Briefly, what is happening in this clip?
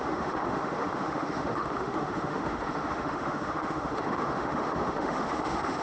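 Daelim Witty 100 scooter's small engine running at low revs while riding downhill over a rough, wet trail, with scattered small knocks and rattles.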